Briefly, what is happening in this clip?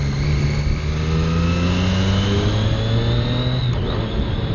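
Triumph Daytona 675R's inline three-cylinder engine and exhaust on the move, a smooth note.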